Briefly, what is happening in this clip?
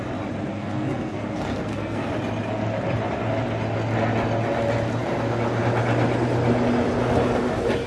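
Vintage electric tram running toward the listener on street rails.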